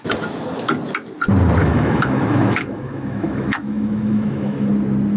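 Metal clinks and knocks as a new water pump is offered up and seated on its locating dowels on the engine block. About a second in, a steady low mechanical hum starts up underneath and carries on.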